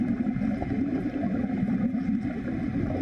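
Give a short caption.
Underwater wet stick welding.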